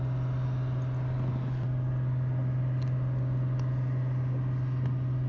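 A steady low motor hum that does not change pitch or level, with a few faint clicks over it.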